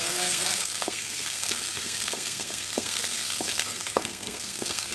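Small shallots, curry leaves and mustard seeds sizzling steadily in hot coconut oil in an aluminium kadai while being stirred with a wooden spatula, with a few sharp clicks scattered through.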